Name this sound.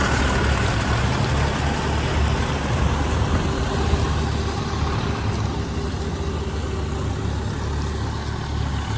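tractor engine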